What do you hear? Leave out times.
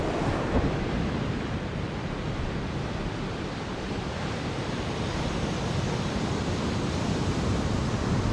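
Atlantic surf breaking and washing up a sandy beach, a continuous rush of waves with wind buffeting the microphone.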